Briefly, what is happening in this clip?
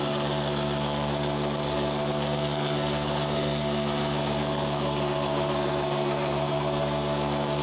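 An engine running steadily at an unchanging speed, an even hum with no revving or change in pitch.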